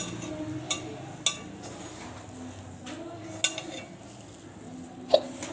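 A hand mixing a crumbly mix of soaked soya chunks, onion and flour in a stainless steel bowl: soft rustling with five sharp metal clinks against the bowl, the last the loudest.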